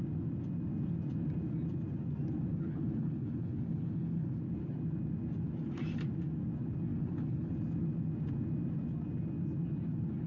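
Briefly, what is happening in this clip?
Jet airliner cabin noise: a steady low rumble of engines and airflow, with a faint, steady high whine and a few faint clicks.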